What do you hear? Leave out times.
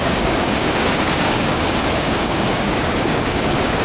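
Ocean surf breaking on the shore.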